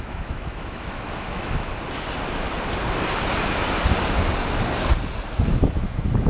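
Sea surf washing against a rocky shore: a rushing wash builds over a couple of seconds and ends abruptly about five seconds in. Wind buffets the microphone with low rumbles, heaviest near the end.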